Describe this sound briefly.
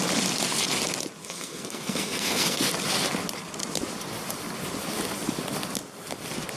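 Footsteps of boots crunching and swishing through dry grass, dead leaves and fallen branches, with camouflage clothing brushing through the grass. A few sharp twig cracks stand out.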